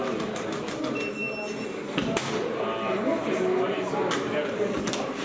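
Background chatter of several voices in a hall, with a few sharp clicks scattered through it.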